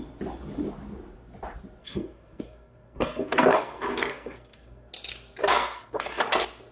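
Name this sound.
handling noise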